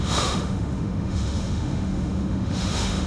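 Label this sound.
breathing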